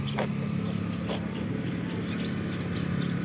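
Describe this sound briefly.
A vehicle engine runs steadily with a low hum.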